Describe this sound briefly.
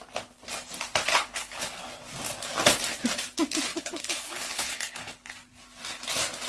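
Paper or plastic wrapping rustling and crinkling in fits and starts, over a faint steady hum.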